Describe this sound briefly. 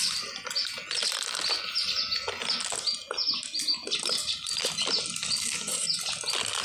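Hair-cutting scissors snipping in irregular, quick sharp clicks.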